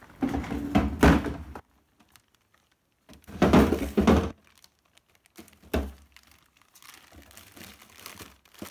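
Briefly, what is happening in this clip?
A zip-top plastic freezer bag holding frozen daikon being handled and crinkled.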